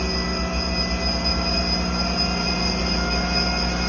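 Amada CTB400 automatic vertical bandsaw running, a steady mechanical drone with a low pulsing hum under several thin whining tones that slowly rise in pitch.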